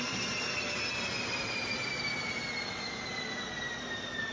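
Starboard GE CJ-610 turbojet turned by its electric starter without lighting, whining at about 8% speed. A low hum stops about a third of a second in, and the turbine whine then falls slowly in pitch as the engine spins down.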